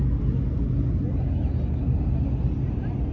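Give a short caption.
Ship's engine running steadily across the harbour: a continuous low drone with an even hum.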